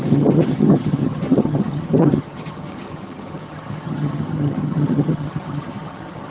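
Wind buffeting a phone's microphone in uneven gusts, with a sharp bump about two and a half seconds in. After that it settles into quieter outdoor street ambience, with one softer gust near the middle.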